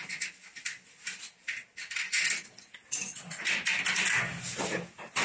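Handling noise from fitting a steel shelf rack by hand: irregular scrapes, rustles and light knocks of the sheet-steel top panel against the slotted uprights, busiest in the second half.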